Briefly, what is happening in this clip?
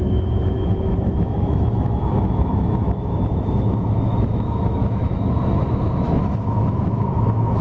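Bombardier Incentro tram running, heard from inside the passenger car.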